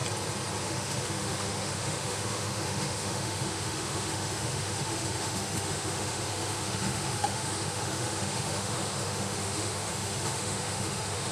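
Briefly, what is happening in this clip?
Pork bone soup with corn and carrots boiling vigorously in a stainless-steel pot, a steady bubbling and hissing.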